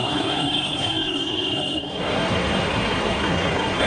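A truck's horn sounding one long steady note that stops sharply about one and a half seconds in, leaving the truck's engine and road noise.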